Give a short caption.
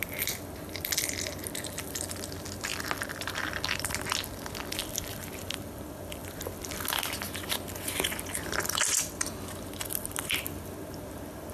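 A soft, wet mass squashed under a hand on a tiled floor.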